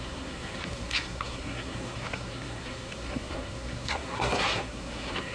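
A person eating spaghetti: faint wet chewing and small mouth clicks, with one short, louder slurp of noodles about four seconds in.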